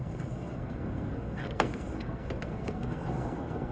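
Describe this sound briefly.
Handling noises as a new bellows is hooked onto a Grammer MSG65 seat frame.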